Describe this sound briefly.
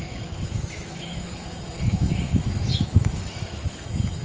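Steady high-pitched insect trill of crickets or cicadas.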